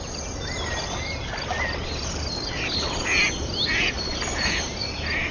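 Outdoor nature ambience: insects chirping steadily with scattered bird calls. It starts suddenly after a moment of silence.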